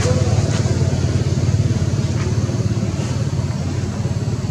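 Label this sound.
vehicle engine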